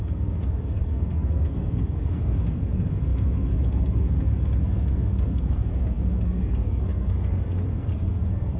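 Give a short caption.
Steady low rumble of a moving car's engine and tyres, heard from inside the cabin.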